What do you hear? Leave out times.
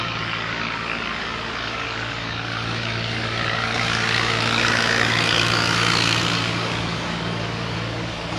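A heavy truck's diesel engine idling, a steady low hum.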